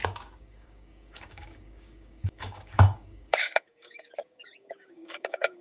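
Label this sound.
frying oil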